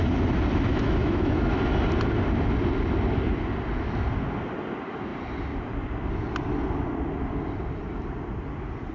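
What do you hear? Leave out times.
Airbus A320's twin turbofan engines at takeoff thrust as it lifts off and climbs away.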